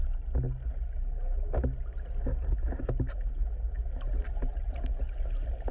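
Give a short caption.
Underwater sound through a GoPro's waterproof housing while snorkelling: a steady low rumble of moving water with gurgling and small scattered clicks.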